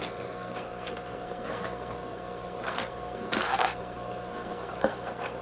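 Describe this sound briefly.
A baby red-eared slider snapping at mealworms on the water's surface.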